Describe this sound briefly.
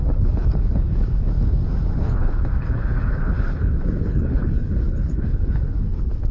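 Airflow buffeting the microphone of a pole-mounted camera on a paraglider in flight: a loud, steady low rumble of wind noise.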